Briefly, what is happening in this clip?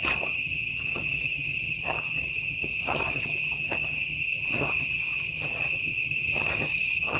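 Night chorus of crickets: a steady high-pitched trill.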